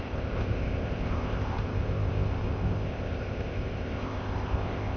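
Steady low rumble with a hiss-like haze above it: a tense background drone in an anime soundtrack.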